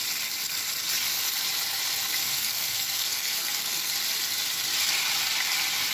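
Marinated chicken pieces sizzling steadily as they fry in hot oil in a kadhai, the sizzle growing a little louder about four and a half seconds in.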